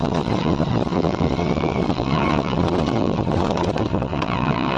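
Steady running noise of a vehicle travelling along a dusty dirt track, mixed with heavy wind buffeting on the microphone.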